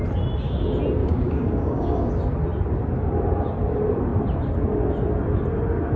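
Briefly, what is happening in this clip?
Steady low outdoor rumble with short, faint, high bird chirps scattered through it.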